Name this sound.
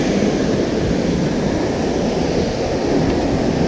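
ocean surf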